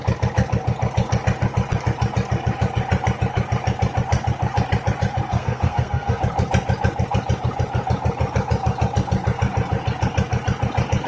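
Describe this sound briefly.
Small engine of a well-boring rig's water pump running steadily with a rapid, even chugging beat, circulating water down the bore.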